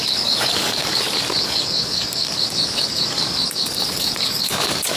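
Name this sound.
insects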